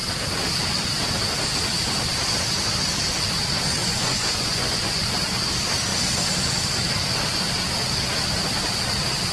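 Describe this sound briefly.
Steady high-pitched drone of insects.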